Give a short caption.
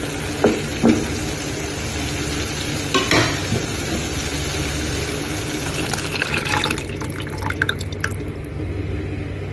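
Ground meat and onions sizzling in a stainless steel pot while a wooden spatula stirs them, knocking against the pot several times.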